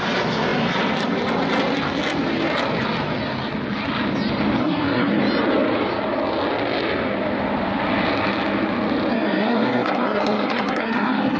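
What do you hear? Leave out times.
Jet noise from an Avro Vulcan's four Olympus turbojet engines as the bomber flies past and climbs steeply away.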